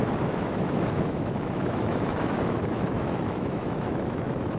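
Typhoon wind and rain: a loud, steady rushing noise of strong wind with rain.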